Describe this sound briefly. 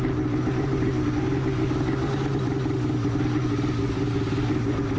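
Arctic Cat snowmobile engine running steadily under the rider.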